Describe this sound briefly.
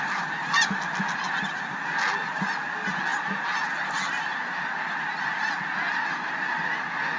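A huge flock of snow geese calling in a dense, continuous chorus of honks as they fly overhead.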